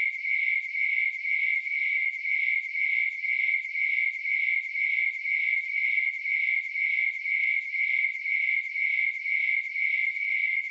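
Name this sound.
cricket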